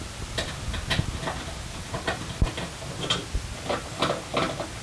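Screwdriver backing out the two screws that hold a PC case's side panel: a run of small irregular clicks and ticks, with one sharper knock about two and a half seconds in.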